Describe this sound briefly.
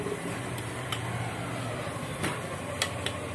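Scattered metallic clinks and knocks of a spanner and loose parts against a sewing machine head as its shaft fittings are undone.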